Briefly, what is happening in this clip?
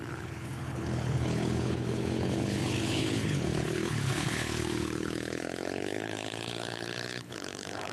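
Dirt bike engine revving hard as the bike laps a track, its pitch climbing and falling again and again as it accelerates and backs off, growing louder and fainter as it comes near and goes away.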